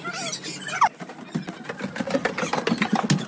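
Footsteps on a houseboat's wooden plank floor: a quick, uneven run of knocking steps from about one and a half seconds in. Before that come a few short squeaky calls, the brightest one sweeping fast about a second in.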